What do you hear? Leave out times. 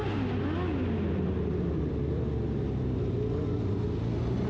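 Engine of a small open-wheel dirt-track race car heard onboard at racing speed.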